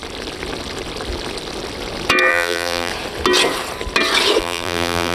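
Masala gravy sizzling and bubbling in a large iron wok, growing louder. A steel ladle stirs it, clanking against the pan with a ringing metallic note about one and a half seconds in, then twice more.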